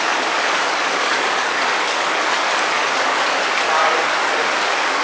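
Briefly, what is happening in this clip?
Steady rain falling on a sago-palm thatch roof: an even, unbroken hiss of drops.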